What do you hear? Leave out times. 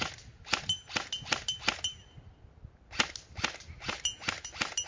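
VFC VR16 Tactical Elite II electric airsoft rifle firing.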